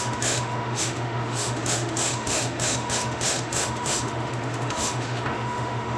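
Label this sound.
spray bottle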